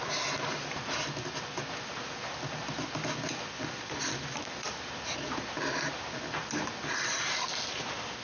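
A small hand tool scraping and picking at the snap ring on a Harley-Davidson clutch lever pivot pin to work it off: faint scratching and fiddling with scattered sharp clicks.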